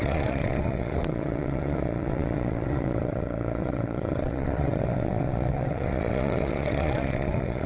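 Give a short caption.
A small motorcycle's engine running steadily beneath the rider, with wind and road noise and the hum of surrounding traffic.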